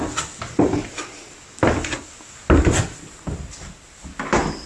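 Footsteps on bare wooden floorboards, a knock about once a second at walking pace.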